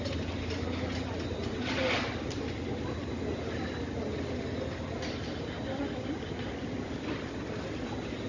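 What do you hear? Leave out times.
Supermarket ambience: a steady low rumble with faint, indistinct voices of other shoppers.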